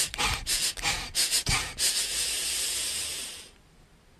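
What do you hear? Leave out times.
Pug sniffing close to the microphone: a run of quick, short sniffs and snuffles.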